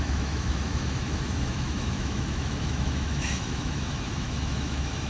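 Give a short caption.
Fire trucks idling.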